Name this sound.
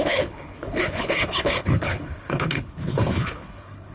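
chisel handle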